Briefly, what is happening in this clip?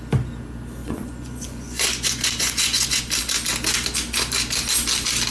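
Hand spice grinder being twisted over a frying pan.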